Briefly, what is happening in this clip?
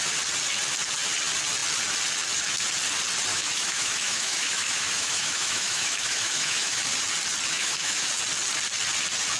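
Steady rain falling on a concrete ledge and garden leaves, an even hiss with no breaks.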